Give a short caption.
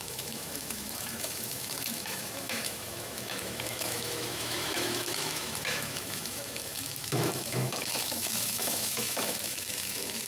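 Eggs and flaked sardines sizzling in a nonstick frying pan while a wooden spatula stirs and scrapes them, with frequent sharp taps of the spatula against the pan.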